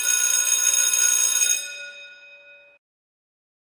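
A bright, bell-like chime that starts suddenly and rings on several steady high tones, the highest fading first, dying away over about three seconds.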